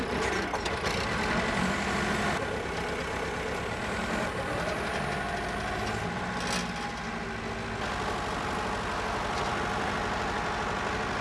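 Forklift engine running steadily under load as it lifts the rear of a heavy pickup truck.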